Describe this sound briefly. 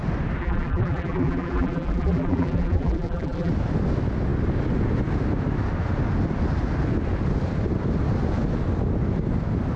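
Car driving along a street: steady wind rushing over the microphone mixed with road and engine noise.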